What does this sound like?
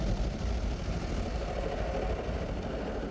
Soundscapes > Other
📍Car Wash 🔊 Soundscape 🌍 Romania
A unique recording of Car Wash Soundscape - Inside the car, somewhere in Romania 🗓️ Date: 13.07.2025 🎙️ Details: A dense sound recording taken during the automatic car wash process.
noise, ambiance, field-recording, ambient, wash, soundscape, car, car-wash, ambience